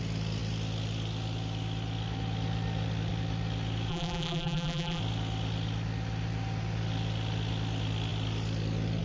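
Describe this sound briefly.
Diesel tractor engines running under load, pulling cultivators through soil, with a steady low engine note.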